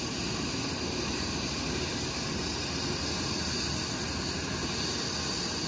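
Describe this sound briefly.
Airbus Helicopters EC135 police helicopter's twin turboshaft engines running on the ground: a steady turbine whine over a dense rush of noise.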